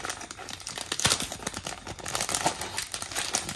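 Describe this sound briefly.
Bubble wrap and a paper bag crinkling and rustling as hands unpack a cardboard box, in dense crackly bursts.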